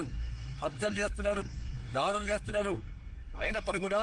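A man speaking Telugu in a statement to camera, with short pauses between phrases. A steady low rumble runs underneath.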